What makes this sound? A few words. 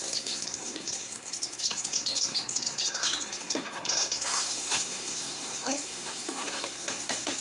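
frying oil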